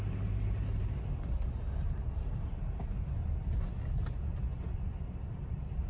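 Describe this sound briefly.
2004 Toyota Tacoma pickup heard from inside the cab while driving: engine and road noise as a steady low drone.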